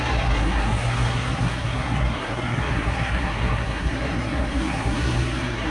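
Caterpillar 320 hydraulic excavator running, its diesel engine a steady low rumble with a steady thin whine over it as the arm and bucket move.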